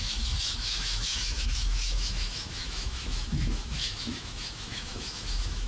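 Whiteboard being wiped clean by hand: quick back-and-forth rubbing strokes across the board's surface, easing off after about four seconds.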